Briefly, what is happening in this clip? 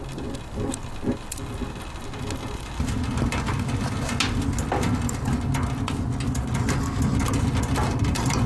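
Wood fire crackling and popping inside a homemade stainless-steel camping wood stove.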